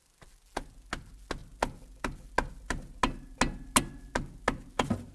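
A wrench clicking about three times a second as it works a seized brake line nut loose from a drum brake's wheel cylinder.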